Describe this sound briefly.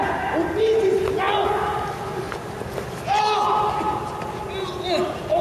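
People's voices calling out and talking.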